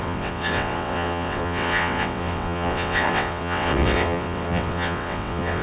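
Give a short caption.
Irregular light metallic clicks and ticks of hand work on a front brake caliper as its mounting bolts are threaded in by hand.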